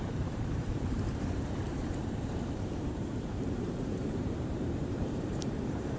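Steady wind noise on the microphone over the wash of the sea at the shore, with a light click near the end.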